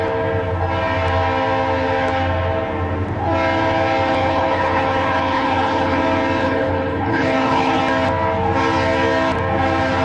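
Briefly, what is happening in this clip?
Union Pacific diesel freight locomotive sounding its multi-chime horn as the train approaches: a string of long blasts with a few short breaks, several tones together.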